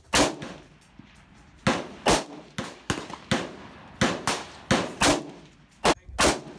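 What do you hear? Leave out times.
Rifle shots on an outdoor range, about fourteen sharp reports at irregular intervals, each with a short echo. A high steady alarm tone.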